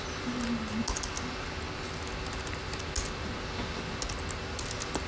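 A few scattered key clicks on a laptop keyboard, the sharpest about three seconds in, over a low steady room hum.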